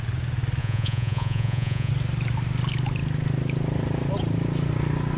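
A motor running steadily at a low pitch, a little stronger in the second half, with short faint chirps and a high, pulsing buzz above it.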